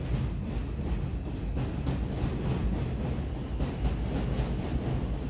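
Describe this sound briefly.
R142 subway train accelerating out of an elevated station.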